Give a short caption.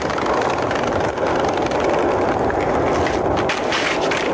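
Skateboard wheels rolling over pavement with a steady rumble.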